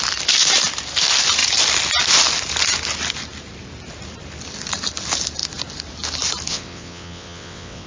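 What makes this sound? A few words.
footsteps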